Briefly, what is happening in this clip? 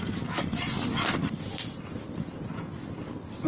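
A metal spoon stirring and scraping around a steel pot of oily spice paste, with sharp clinks of spoon on metal and light knife taps on a wooden chopping board.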